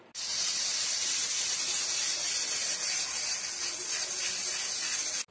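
Pressure cooker at full pressure, letting off steam past its weight valve: a loud, steady hiss that starts about half a second in and cuts off suddenly near the end.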